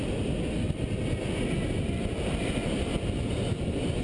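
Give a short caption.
Wind rushing over the microphone and tyre noise on asphalt as a mountain bike coasts down a paved road. Under it a faint thin whine slowly rises and falls in pitch as the speed changes.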